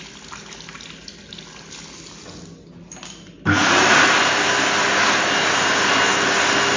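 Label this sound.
hand dryer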